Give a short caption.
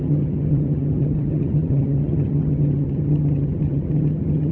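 Jet airliner landing, heard from inside the cabin: steady engine and air noise.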